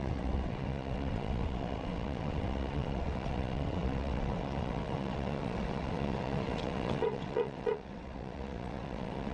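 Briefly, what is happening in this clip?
Steady road and engine noise heard from inside a moving car's cabin.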